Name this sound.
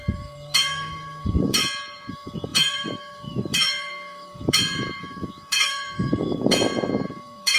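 crossing bell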